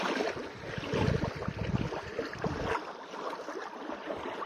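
Small waves lapping on a gravel lakeshore, a steady washing noise, with wind buffeting the microphone about a second in.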